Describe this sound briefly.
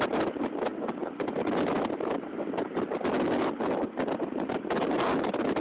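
Heavy wind buffeting the microphone on a moving Motorino XPD electric scooter: a loud, uneven rushing with no engine note in it.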